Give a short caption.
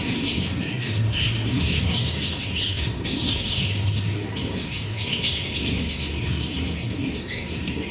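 Lovebirds chattering: continuous high twittering.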